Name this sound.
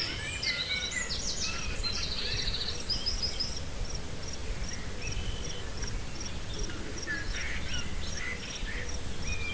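insects and birds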